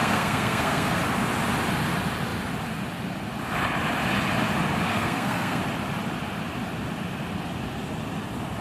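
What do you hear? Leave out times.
Ocean waves breaking, a continuous rush of surf that swells and eases in several long surges.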